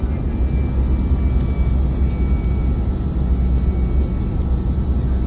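Cabin noise of an Airbus A320 jet airliner climbing after takeoff, heard from a window seat by the engine: a steady deep rumble of engine and airflow, with a faint high engine whine over it that fades in the first couple of seconds.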